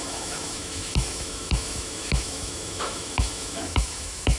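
Apple Pencil tip tapping on an iPad's glass screen while shapes are drawn: about seven sharp, uneven taps.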